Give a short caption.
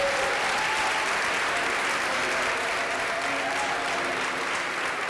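Audience applauding loudly.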